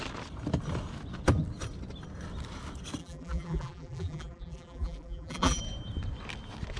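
Hand tools clicking, knocking and creaking against a car's plastic bumper and wheel-well trim as it is taken apart, an irregular string of small knocks with a sharper one near the start.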